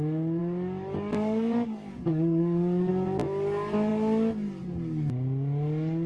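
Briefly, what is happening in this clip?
1999 Honda Civic SiR's B16 DOHC VTEC four-cylinder engine pulling hard through the gears.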